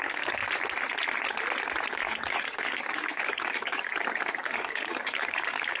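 Crowd applauding: many hands clapping in a steady, dense patter.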